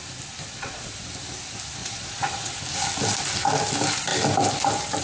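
Chopped green beans and garlic sizzling in hot oil in a nonstick pan on high flame. The sizzle is faint at first, then from about three seconds in a wooden spatula stirs and scrapes through them and the frying grows louder.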